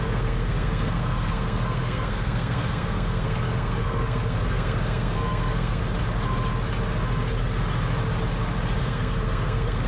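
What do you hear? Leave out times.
Steyr 964 Turbo tractor's turbo diesel engine running steadily at working speed, heard from inside the cab, with a steady whine over the engine drone.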